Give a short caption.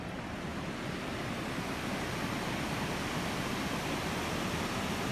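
Water gushing out of a dam's outlet tunnel into a concrete spillway channel.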